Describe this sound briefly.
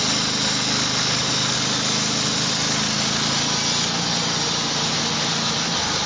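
Wood-Mizer LT35 portable band sawmill running steadily, its engine driving the band blade through a cut along the log, with a constant hiss over the engine hum.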